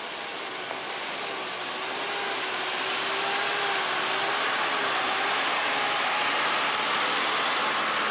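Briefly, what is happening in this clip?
Heavily loaded cargo trucks' diesel engines labouring up a steep gravel climb, one truck after another.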